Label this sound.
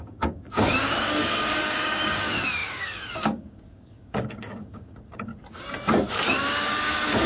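drill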